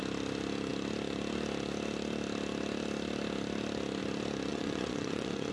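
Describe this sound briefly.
Crosskart's Predator 459 single-cylinder engine running hard at a steady high pitch through a lap, heard onboard.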